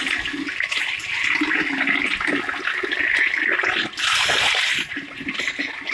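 Water gushing and splashing from a pipe onto a heap of catfish held in a plastic tarp, with a stronger surge of splashing near the end. The sound stops abruptly.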